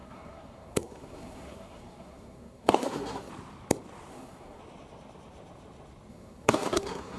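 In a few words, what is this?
firework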